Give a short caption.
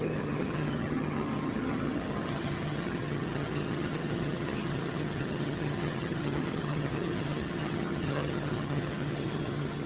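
Large DIY 3D printer running: a steady mechanical hum with several steady tones from its stepper motors and cooling fans, shifting a little in pitch as it works.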